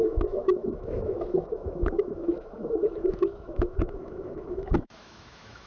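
Muffled underwater sound recorded with the microphone submerged in lake water: a low rumble with scattered sharp clicks and knocks. About four and a half seconds in it cuts off suddenly to a faint, even outdoor background.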